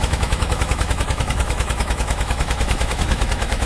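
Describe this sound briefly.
Small engine of a homemade mini tractor running with a rapid, even chugging. After a cut, the small engine of a homemade mini combine harvester runs steadily.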